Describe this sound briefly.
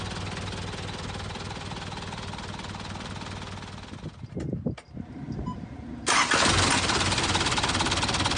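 Mitsubishi 4D33 four-cylinder diesel engine running at idle.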